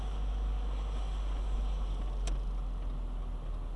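Steady low rumble of a car driving slowly, heard from inside the cabin, with a single sharp click about two and a half seconds in.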